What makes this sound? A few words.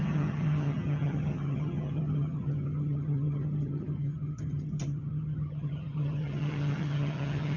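rumble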